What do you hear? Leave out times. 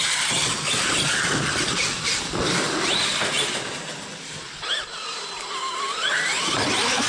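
Battery-electric Traxxas RC monster truck being driven hard on grass: the electric motor whines, rising and falling in pitch as it speeds up and slows, with tyres tearing at the turf and repeated knocks and thumps.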